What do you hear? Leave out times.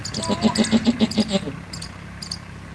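Animal calls in several bouts of rapid pulsing, with short high chirps recurring throughout.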